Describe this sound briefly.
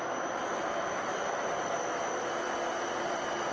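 Heavy machine tool running steadily.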